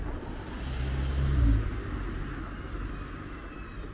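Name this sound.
car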